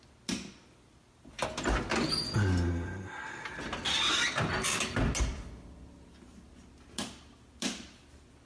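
Whirlpool oven door being opened and shut again: a few sharp clicks, a longer scraping sound as it swings open, and a heavy knock as it closes about halfway through, followed by two lighter clicks.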